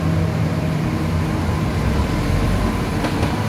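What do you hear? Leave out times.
Factory machinery running steadily, with several humming tones that rise, fall and change from time to time over a continuous mechanical rumble.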